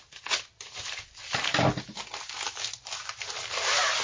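Plastic packaging crinkling and rustling in the hands as a diamond-painting kit's package is opened, with scattered crackles and a louder burst about one and a half seconds in.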